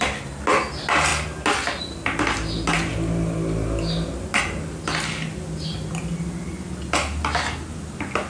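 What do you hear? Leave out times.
An eating utensil clinking and scraping on a plastic plate while someone eats, in scattered sharp taps at an irregular pace.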